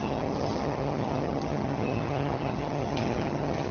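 Steady low rumbling noise, with a few faint short high chirps.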